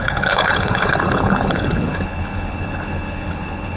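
Homemade screw-cone log splitter, its threaded cone driven by a 5.5 kW electric motor, boring into a log: wood cracking and splintering for about two seconds, loudest about half a second in, as the log bursts apart. The motor's steady hum runs underneath.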